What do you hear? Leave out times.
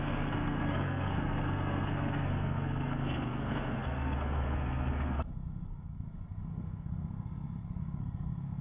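Truck engine driving a front-mounted rotary snow blower, running steadily with its pitch stepping up and down several times as the blower works into a snow bank.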